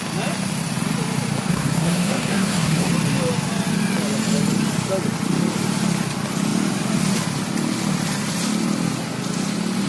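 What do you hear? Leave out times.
Motorcycle engines running and revving, rising and falling, over the steady rush of floodwater pouring across a road.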